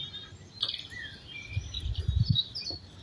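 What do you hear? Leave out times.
Black coturnix quail chirping in short, scattered calls.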